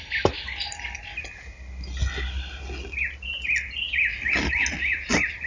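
A bird calling with a quickly repeated rising-and-falling note, about four a second, starting a little past the middle, with a few faint clicks scattered through.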